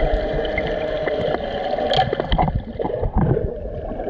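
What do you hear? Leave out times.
Underwater sound as picked up by a submerged camera.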